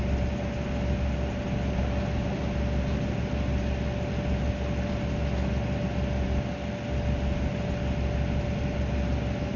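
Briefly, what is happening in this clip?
Excavator's diesel engine and hydraulics running steadily under load.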